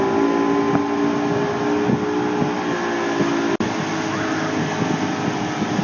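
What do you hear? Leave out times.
Outboard motor of a motorboat running under way at towing speed, a steady drone that drifts slightly in pitch, with wind buffeting the microphone and the wake's water rushing.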